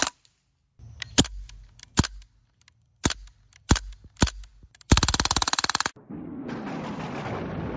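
Crosman DPMS SBR CO2-powered BB rifle firing: the last of a full-auto burst, then single semi-auto shots, some in quick pairs, then a second full-auto burst about a second long, a rapid even rattle of shots. From about five and a half seconds in, a steady rushing noise follows.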